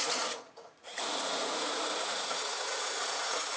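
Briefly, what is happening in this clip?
Cordless-style 12-volt drill, powered by a cord, running a step drill bit through the steel wall of a cabinet. The drill runs steadily.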